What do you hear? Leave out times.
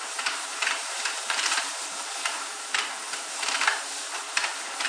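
Battery-powered 'Let's Go Fishin'' toy game running: its plastic pond turning with a continuous rattle of rapid, irregular clicks from the plastic fish and mechanism, with small knocks as the toy fishing rod pokes at the fish.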